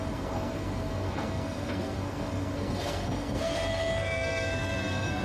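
Singapore MRT electric train pulling away from a station, heard from inside the carriage: a steady low rumble, a short hiss about three seconds in, then the whine of the traction motors at several steady pitches as the train starts to move.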